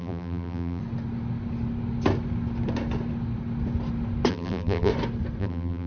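Mack LEU garbage truck's engine idling with a steady hum, while trash thrown into the McNeilus rear loader's steel hopper lands with several sharp knocks and thuds, the loudest about two and four and a half seconds in.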